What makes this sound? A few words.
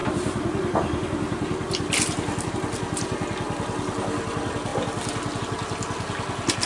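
engine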